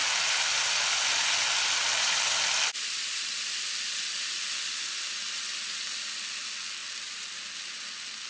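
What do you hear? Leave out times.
Masala-coated beef pieces frying in hot oil in a pan.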